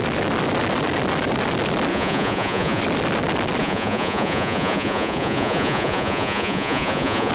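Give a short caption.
Loud, steady rush of air from a powerful blower, the blast buffeting the microphone.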